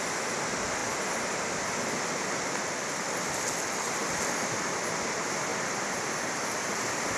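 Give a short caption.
Steady rushing noise of water, even and unbroken, with a few faint ticks.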